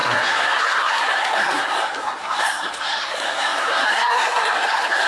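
A large audience laughing loudly and continuously, many voices at once.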